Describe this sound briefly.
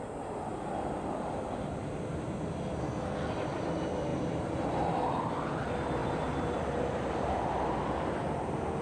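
Jet airliner engines at approach power as the planes pass low on final approach: a Boeing 777-300ER's GE90 turbofans running with a whine that shifts in pitch.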